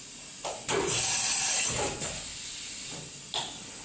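Doosan DNM 400 II vertical machining center making an automatic tool change: a clunk, then a loud hiss of compressed air for about a second as the tool is released from the spindle, and another clunk with a short hiss about three and a half seconds in.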